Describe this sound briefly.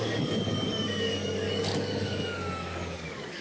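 Heavy diesel earthmoving machinery working.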